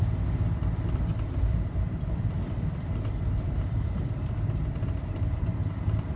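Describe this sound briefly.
1941 Yellow Coach Silversides bus's Detroit Diesel two-stroke engine running steadily at cruising speed, a continuous low drone heard from inside the bus.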